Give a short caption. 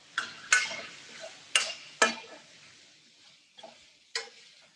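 A metal spoon knocking and scraping against a cooking pot as prawns are stirred into a chicken curry, about seven sharp knocks spread through the stretch with a short rustling hiss after each.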